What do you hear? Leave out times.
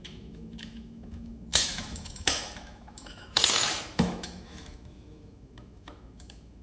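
Hard clicks and knocks of the Bosch GKS 140 circular saw's housing parts being pushed together by hand over the spring-loaded carbon brushes: four sharp clacks.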